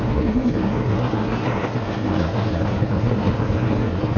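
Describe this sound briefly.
A Union Pacific double-stack container train passing close.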